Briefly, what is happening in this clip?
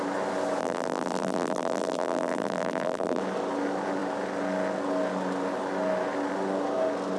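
Lawn mower engine running steadily while cutting grass.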